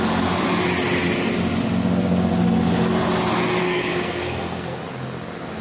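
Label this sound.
diesel train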